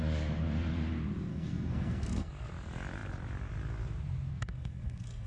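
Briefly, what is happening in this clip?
1999 Honda CR250R's 250 cc single-cylinder two-stroke engine running.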